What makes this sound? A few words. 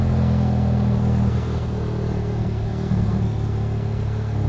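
motorcycle engine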